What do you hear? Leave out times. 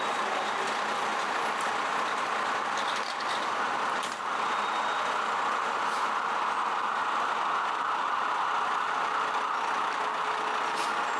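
Fire engine running amid steady city traffic noise.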